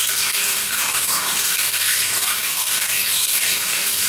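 Steady hiss of room background noise with a faint low hum underneath; no distinct clicks or knocks stand out.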